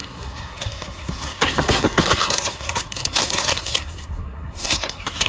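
Brown paper bag being crumpled and shaken in the hands, with irregular sharp crinkles. Wind rumbles on the microphone.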